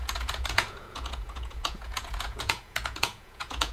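Computer keyboard being typed on: a run of irregular, quick keystroke clicks as a command is entered, over a low hum.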